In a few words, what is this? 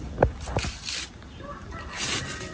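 goat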